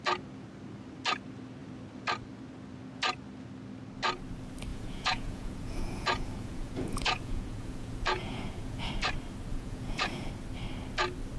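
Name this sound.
clock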